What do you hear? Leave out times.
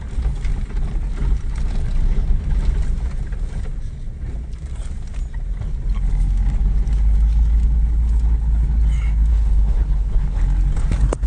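Old vehicle driving on a rough dirt road, heard from inside the cab.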